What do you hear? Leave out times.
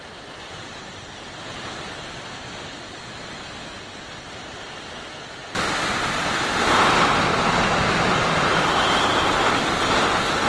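Wind rushing over the microphone of a camera on a moving motorcycle.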